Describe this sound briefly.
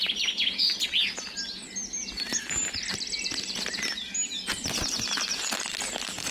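Small birds singing in the background, a mix of short chirps and quick repeated trills throughout.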